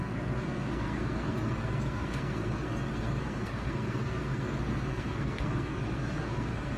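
Steady low background hum with hiss, with three faint brief clicks spread through it.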